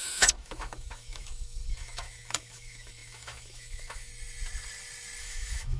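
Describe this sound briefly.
Hand work on an aluminium aircraft skin held with clecos.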